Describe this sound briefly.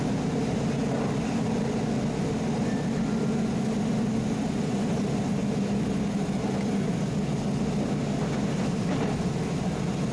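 KiHa 75 diesel railcar under way, heard from inside the car: steady hum of its Cummins diesel engine mixed with continuous wheel and rail running noise.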